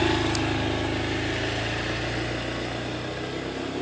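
Small motor scooter engine running as the scooter rides off with two aboard, a steady hum that slowly fades as it moves away.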